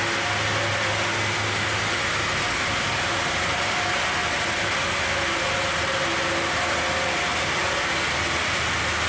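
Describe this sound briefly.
LBL Brenta CD horizontal bandsaw running through a large log mid-cut, its band blade sawing the wood with the machine's motors, in a loud, steady, unchanging sound.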